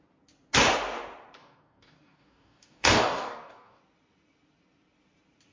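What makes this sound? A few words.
pistol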